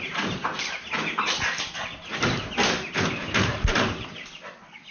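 Cornish cross broiler chicks peeping, mixed with scattered clicks and one low thump a little before four seconds in.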